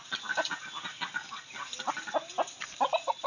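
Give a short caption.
Chickens clucking, many short calls in quick succession.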